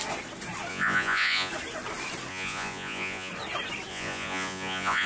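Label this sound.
quail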